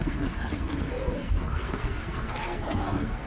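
A dove cooing, with people's voices in the background and a steady low rumble.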